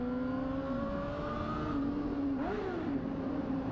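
Honda CBR600RR inline-four sport bike engine pulling under load while riding, its pitch climbing slowly, then briefly rising and dropping again about two and a half seconds in before running steady. Wind rush on the helmet-mounted microphone runs underneath.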